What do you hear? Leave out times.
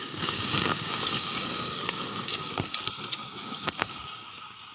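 Dry cut stalks and loose soil crackling and scraping as something is dragged or slides through them down a steep slope, with many sharp snaps of dry twigs.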